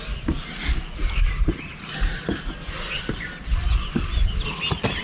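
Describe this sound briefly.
Scattered knocks and scuffs of a climber's feet and hands on steep rock-cut steps and an iron handrail, over a low rumble, with faint bird chirps.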